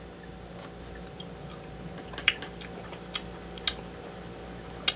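A person eating ice cream with a metal spoon from a paper carton: quiet mouth and spoon sounds, with four sharp little clicks in the second half, over a steady low hum.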